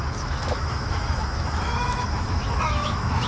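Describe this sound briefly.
A flock of hens clucking and calling as they forage, many short overlapping calls.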